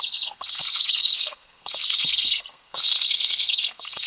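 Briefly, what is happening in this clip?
Black stork nestlings giving repeated begging calls after a feeding.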